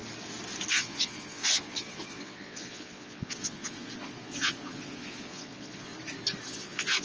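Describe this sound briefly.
Small paint roller rubbing over a cement-rendered wall, with scattered light clicks and knocks.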